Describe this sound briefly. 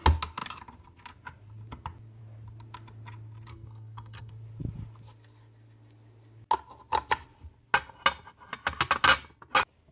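Plastic and metal parts of a Festool plunge saw being handled and fitted back together by hand: scattered clicks, taps and knocks.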